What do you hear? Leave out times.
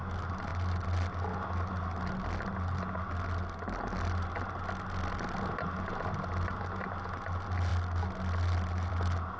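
Steady rush of airflow over a hang glider and its wing-mounted camera in flight, with scattered short clicks and rattles.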